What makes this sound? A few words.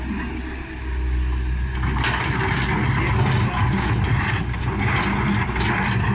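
excavator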